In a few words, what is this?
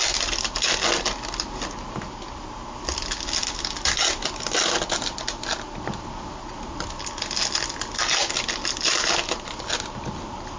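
card pack wrapper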